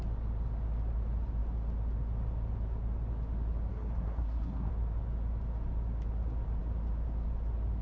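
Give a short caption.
MAN truck's diesel engine running steadily on the move, a deep even hum with tyre and road noise.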